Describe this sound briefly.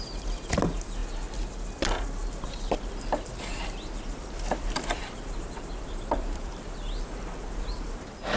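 Kitchen knife slicing raw heart on a wooden cutting board: sharp knocks of the blade meeting the board, mixed with short swishing strokes of the knife through the meat.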